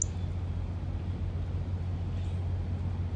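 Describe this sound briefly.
Steady low rumble of distant road traffic.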